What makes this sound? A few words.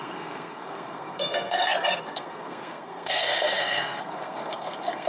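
water pouring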